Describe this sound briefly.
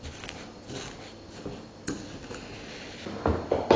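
A metal fork scraping and clinking against a glass bowl as it mashes butter into sugar and cinnamon.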